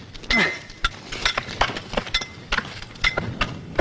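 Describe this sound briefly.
A hand tool chopping at blocks of glacier ice.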